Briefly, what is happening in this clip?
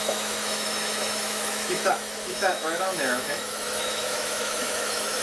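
Hand-held hair dryer running steadily on its high setting: a constant rush of blown air with a steady low hum under it.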